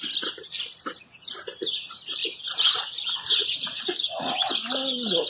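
Small birds chirping continuously in the background, with faint clicks and rustles. About four seconds in comes a short low sound that bends up and down in pitch.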